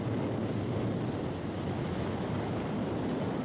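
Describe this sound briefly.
Steady rush of air over the microphone of a camera flying under a parachute canopy: loud, even wind noise with no breaks.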